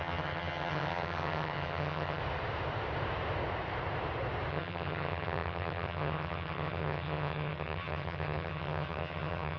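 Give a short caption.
Four-engine Boeing 747-400 jetliner landing and rolling out along the runway, its engine roar with a deep rumble.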